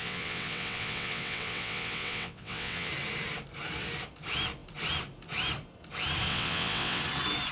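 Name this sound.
drill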